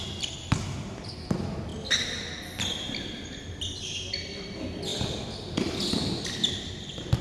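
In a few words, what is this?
basketball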